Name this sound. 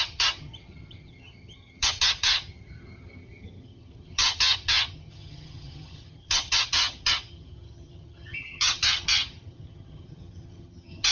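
white-rumped shama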